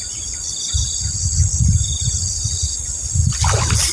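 Insects buzzing steadily over a low rumble, with a splash on the water surface near the end where a surface frog lure is being fished.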